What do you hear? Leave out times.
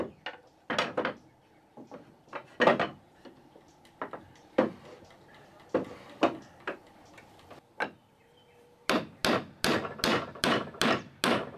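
Hammering on wood.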